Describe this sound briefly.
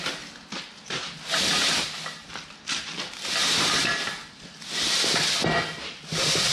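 Bristles of an Elgin Pelican street sweeper's main barrel broom scraping along a concrete floor as the broom is dragged out from under the machine in repeated pulls.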